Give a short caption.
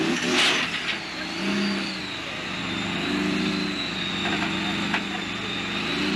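Tracked armoured vehicle's engine running under load as it climbs a trailer ramp, swelling in pitch several times.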